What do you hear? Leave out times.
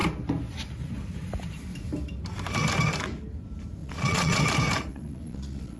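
Consew 339RB-4 two-needle walking-foot industrial sewing machine stitching through heavy fabric in four short runs, stopping and starting, with a high ringing tone in each run. This is the noise of a part hitting that the operator has yet to fix.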